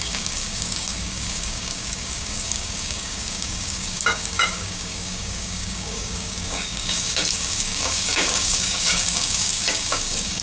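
Mustard seeds, cumin, garlic and coriander seeds sizzling steadily in hot oil in a kadhai, with a couple of sharp clicks about halfway. In the second half a steel spoon stirs the mixture, the sizzle gets louder and more clicks come through.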